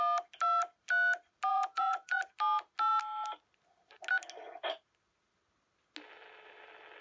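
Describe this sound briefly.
Baofeng handheld radio sending DTMF keypad tones: eight short two-tone beeps in quick succession, the digits one through eight.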